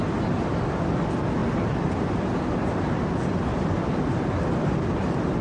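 Airplane cabin interior noise: a steady, low rumble that holds an even level throughout.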